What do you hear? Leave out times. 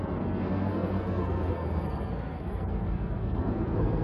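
Dennis Condor three-axle double-decker buses driving past close by, diesel engines running under load, over street traffic noise.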